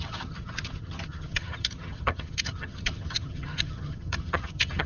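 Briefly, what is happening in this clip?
Dry twigs and brushwood crackling and snapping in many sharp, irregular clicks, over a low rumble.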